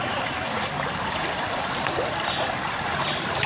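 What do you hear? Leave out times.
Shallow stream water running steadily, with a few faint clicks and a thin steady high whine in the background.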